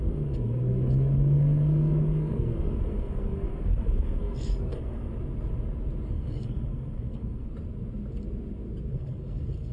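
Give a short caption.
BMW 135i's turbocharged 3.0-litre straight-six, heard from inside the cabin, pulling hard up through the gears.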